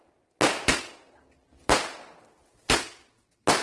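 Aerial fireworks (sky shots) bursting overhead: five sharp bangs, two in quick succession about half a second in, then roughly one a second, each dying away over about half a second.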